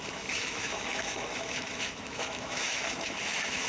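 Footsteps walking through dry fallen leaves, with irregular crunching and rustling at each step.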